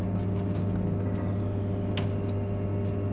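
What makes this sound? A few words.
electrical hum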